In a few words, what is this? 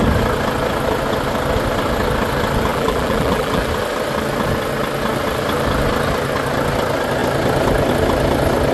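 truck engine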